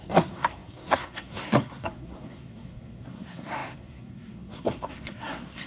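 Swamp buffalo feeding on fresh greens: irregular crunching and tearing clicks over a low steady hum.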